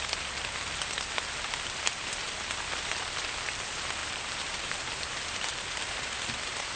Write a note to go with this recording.
Rain on leaves early morning. Recorded with Zoom H6. Øivind Weingaarde.